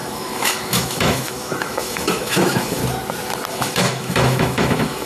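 Fetching a plate from a kitchen cupboard: a run of sharp knocks and clicks from the cupboard door and dishes.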